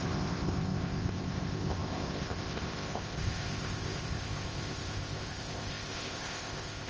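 A steady low engine drone with rushing wind noise, fading away near the end.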